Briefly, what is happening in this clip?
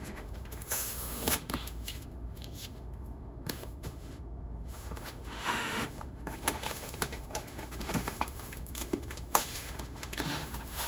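Cardboard record mailer being torn open by hand: irregular tearing, scraping and crinkling of cardboard and paper, in short uneven bursts.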